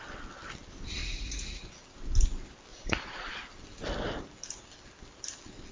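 A few computer mouse clicks, the sharpest about two and a half seconds in, with fainter clicks and handling noise between.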